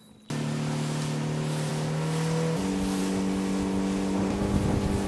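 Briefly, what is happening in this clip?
Knocks and scrapes of gear being handled in a boat, over a faint steady hum.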